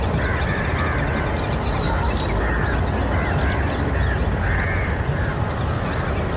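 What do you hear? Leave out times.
Crows cawing repeatedly among other bird calls, over a thin, steady high-pitched whine.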